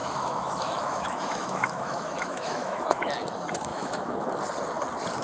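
Steady outdoor noise picked up by a police body-worn camera's microphone as the wearer walks, with a few soft clicks.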